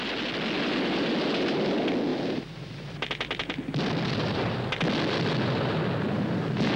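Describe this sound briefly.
Battlefield explosions from artillery shells landing, heard as a continuous loud roar.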